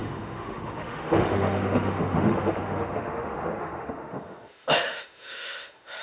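A deep boom about a second in, rumbling away like thunder over about three seconds, then a boy gasping and panting in several quick, sharp breaths.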